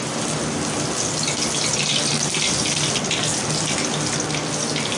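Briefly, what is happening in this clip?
Hot oil sizzling in a kadai as pakoras deep-fry.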